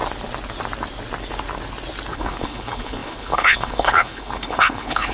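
Lamb, carrot and rice pilaf simmering in a large pot, with a steady bubbling crackle. A few brief louder sounds come about three and a half to four and a half seconds in, as raisins are tipped in from a bowl.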